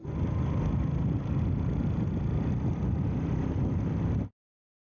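A vehicle driving along a road, its engine and road noise making a loud, rough rumble. It cuts off suddenly about four and a half seconds in.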